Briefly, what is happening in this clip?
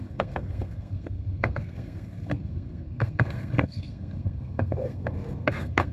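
Irregular scraping and clicking as a scrap-wood spreader drags glue across a thin laminate sheet, and the sheet flexes under the hand.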